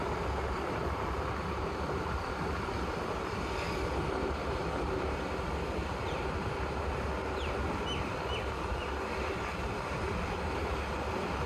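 Steady rushing wind and road noise from a moving Honda Activa scooter.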